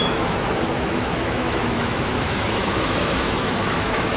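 Airbus A320 jet engines running with a steady rumble and rush as the airliner rolls along the runway.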